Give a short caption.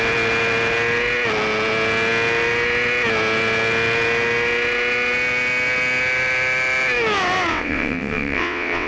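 Yamaha R6 stock-spec sport bike's inline-four engine at racing revs.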